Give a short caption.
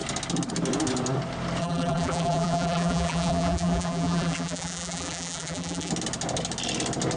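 A sailboat winch clicking rapidly on its pawls as the mainsail halyard is wound in, pausing briefly a few times, over the steady hum of the MacGregor 26X's outboard motor idling.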